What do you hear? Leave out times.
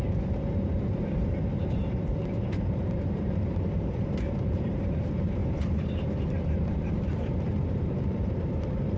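Airliner cabin noise during the takeoff roll and lift-off: the jet engines at takeoff thrust give a loud, steady low rumble with a faint steady whine.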